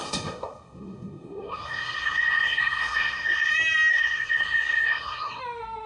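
A cat's long drawn-out yowl, rising at the start, held for about four seconds, then falling away, followed near the end by a shorter rising call.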